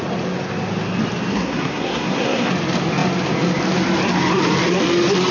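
Radio-controlled jet-ski model boat running across the water, its motor humming steadily, growing louder as it swings in close about four seconds in, with a hiss of spray.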